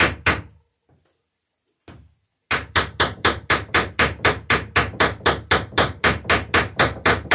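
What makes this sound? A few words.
hammer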